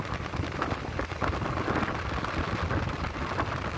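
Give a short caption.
Steady running noise of a moving passenger train heard through an open carriage window: wheels rumbling on the rails and air rushing past the microphone.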